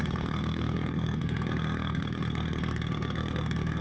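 DLE two-stroke petrol engine of a large-scale RC Pitts biplane running steadily at idle, its propeller turning, just after being hand-started.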